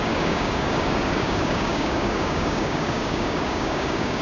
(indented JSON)
{
  "title": "港仔, 海墘路 Manzhou Township - Behind the seawall",
  "date": "2018-04-02 14:24:00",
  "description": "Behind the seawall, Bird call, Sound of the waves, Wind noise\nZoom H2n MS+XY",
  "latitude": "22.13",
  "longitude": "120.89",
  "altitude": "6",
  "timezone": "Asia/Taipei"
}